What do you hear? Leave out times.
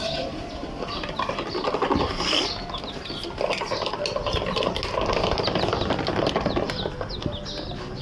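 Plastic toy dump truck rolling across a tiled floor, its wheels and body rattling with irregular clicks and knocks under the load of parrot chicks.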